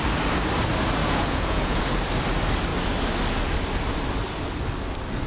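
Wind buffeting the microphone: a loud, steady rushing noise that cuts in suddenly right at the start.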